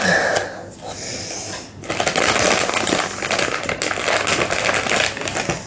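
Crinkling and rustling of a collectible pack's plastic wrapper as it is torn open and handled. There is a short rustle near the start, and dense crackling runs from about one and a half seconds in until shortly before the end.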